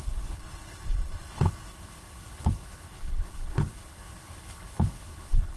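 Five sharp plastic knocks, each with a low thud, about a second apart, as the HVAC blend door behind the dash is turned back and forth by hand and knocks against its stops.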